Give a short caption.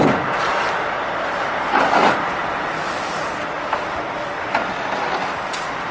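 Green steel chalk-mould boxes being handled in a wooden crate: a few clunks and knocks.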